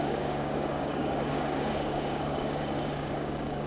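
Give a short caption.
Light single-engine high-wing propeller plane flying low, its piston engine and propeller droning steadily.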